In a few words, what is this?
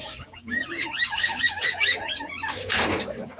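civet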